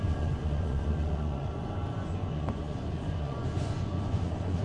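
Golden Dragon XML6105JHEVG5C6 plug-in hybrid city bus under way, heard from inside the cabin: a steady low drone from its Shangchai SC7H215Q5 6.4-litre diesel engine, with a faint high whine over it.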